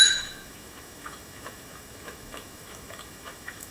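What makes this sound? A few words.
spoon and bowl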